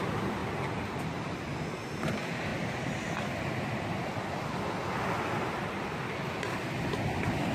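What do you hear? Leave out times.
Steady noise of wind and sea surf.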